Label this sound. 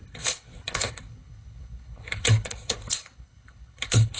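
rifle action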